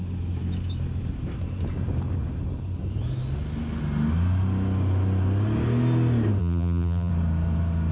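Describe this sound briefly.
An engine running steadily at low speed.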